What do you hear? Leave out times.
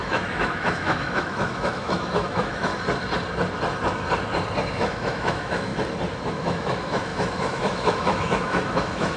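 Rebuilt Bulleid Battle of Britain class Pacific No. 34059's three-cylinder steam locomotive exhaust, a steady, quick run of even beats over a hiss of steam as it pulls away with its train.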